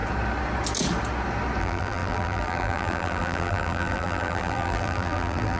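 Enshu F2 horizontal milling machine running steadily, its table power feed traversing at maximum feed rate, with a steady hum. One sharp click about half a second in.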